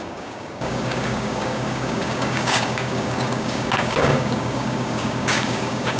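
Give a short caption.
Scattered knocks and clacks of tools and utensils being handled in a caramel-making kitchen.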